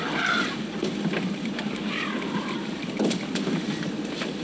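African elephant giving a short high squeal-like trumpet early on, then a fainter falling call about two seconds in. Over a steady low rumble, with a few sharp cracks.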